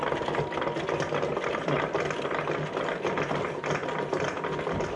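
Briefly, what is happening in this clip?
A machine running steadily with a dense, fast clatter.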